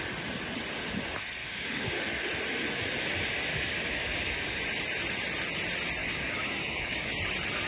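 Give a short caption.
Floodwater of the Manjira River rushing and churning over a causeway, a steady noise of running water mixed with wind on the microphone.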